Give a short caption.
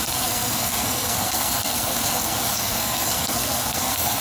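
Lentil fritters (dal bora) deep-frying in hot oil: a steady sizzle with scattered small pops and crackles.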